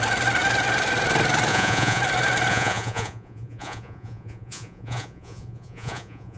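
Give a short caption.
Baby Lock Regalia longarm quilting machine stitching at speed under computer guidance, a loud steady run, on the last of an edge-to-edge pattern.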